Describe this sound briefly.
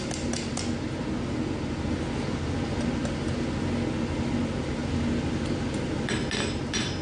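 Blacksmith's hand hammer striking a small piece of hot iron held in tongs on an anvil, forging it in runs of quick blows separated by short pauses.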